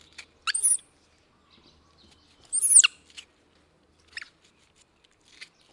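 Baby monkey giving two loud, high squeaky calls, the second a longer call that falls in pitch, then two fainter short calls near the end, as it reaches to beg for food.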